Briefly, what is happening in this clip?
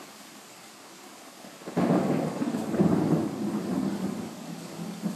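Thunderstorm: steady rain hiss.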